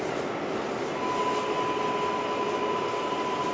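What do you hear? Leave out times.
Ride noise inside an R188 subway car running at speed through a tunnel: a steady rumble of wheels on rail, with a steady high tone that comes and goes.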